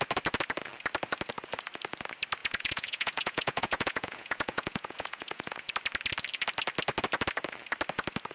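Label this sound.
bat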